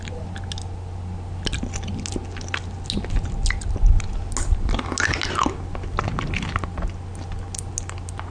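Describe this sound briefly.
Close-miked mouth sounds of a Dum Dum lollipop being sucked and turned in the mouth: scattered wet smacks and clicks of the hard candy against lips and teeth.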